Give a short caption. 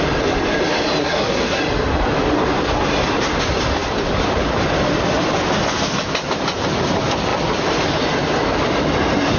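Freight train of autorack cars rolling past close by: a steady rumble of wheels on rail with the clack of wheels over rail joints.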